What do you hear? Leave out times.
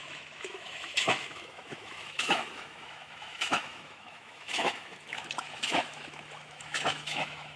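Bamboo cone fish traps (polo) slammed down again and again into shallow muddy water.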